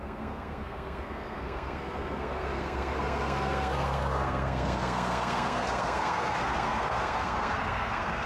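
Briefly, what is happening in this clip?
Airbus A380-861 airliner on final approach, its four Engine Alliance GP7270 turbofans running at approach power.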